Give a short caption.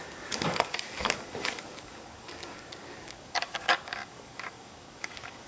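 Red fox feeding and shifting about in a wire dog crate.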